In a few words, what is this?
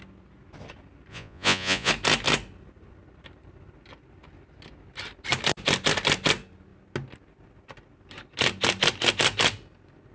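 impact wrench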